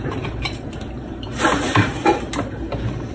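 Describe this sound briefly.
Hand-held manual can opener clicking and scraping as it cuts the lid off a tin of tuna.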